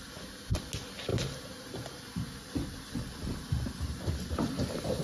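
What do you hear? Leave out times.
Irregular scuffing, rustling and light taps of a cat batting at a ribbon wand toy on a laminate floor.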